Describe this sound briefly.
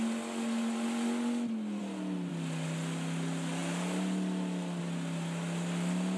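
Dodge Viper V10 engine in a lifted Dodge Ram mud truck running at high revs under load in deep mud.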